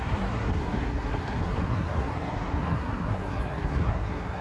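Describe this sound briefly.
Outdoor walking ambience: a steady low rumble with wind buffeting the microphone.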